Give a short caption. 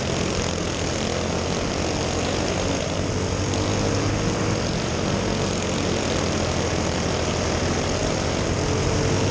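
Small single-cylinder four-stroke racing go-kart engine running hard on a dirt oval, its pitch rising and falling through the laps.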